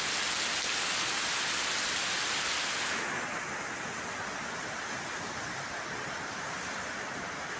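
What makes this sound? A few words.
floodwater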